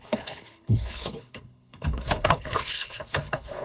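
A plastic scoring board being set down and shifted into place on a desk, with a sheet of cardstock slid against it: a knock about a second in, then a run of clicks and rattles.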